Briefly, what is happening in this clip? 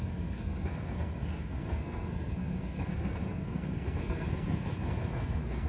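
Covered hopper cars of a freight grain train rolling past: a steady rumble with a constant run of wheel clacks on the rails.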